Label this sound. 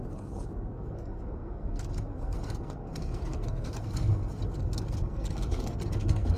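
paper bag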